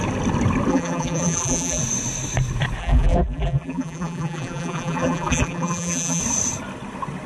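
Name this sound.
scuba regulator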